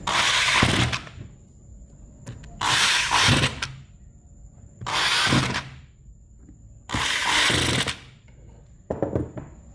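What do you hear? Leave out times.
Workshop handling of the metal gear housing of a Makita MUC400 electric chainsaw.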